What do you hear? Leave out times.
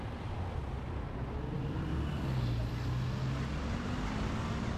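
Steady road traffic noise from a busy road.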